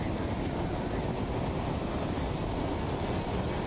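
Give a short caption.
Ford Boss 302 Mustang's V8 running at speed on a road course, its engine mixed with rushing wind and road noise into a loud, steady din as picked up by a car-mounted camera.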